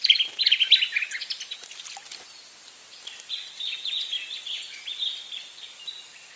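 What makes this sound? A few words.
birds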